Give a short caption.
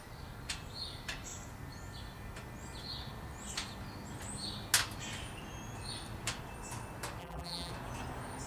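Scattered sharp clicks and knocks of metal grill parts and bolts being handled during assembly, four of them much louder than the rest, with birds chirping in the background.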